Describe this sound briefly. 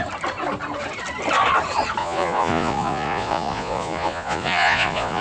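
A mixed flock of chickens, junglefowl and bantams, clucking and calling.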